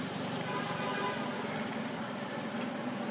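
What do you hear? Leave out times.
Insects keeping up a steady, high-pitched drone.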